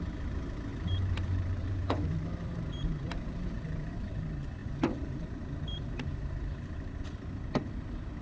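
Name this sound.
paint thickness gauge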